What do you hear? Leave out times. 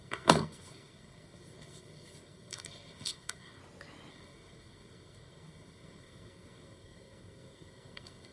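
Paper die cuts being handled and pressed onto a scrapbook page: a few scattered clicks and taps.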